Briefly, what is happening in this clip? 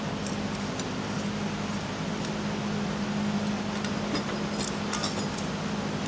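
Steel lever bracket, bolts and washers being handled and set down on a workbench during disassembly.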